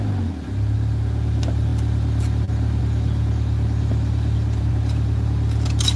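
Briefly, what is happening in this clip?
Hyundai HW60 wheeled excavator's diesel engine running steadily as it works the bucket over loose sand, with a few short knocks and scrapes.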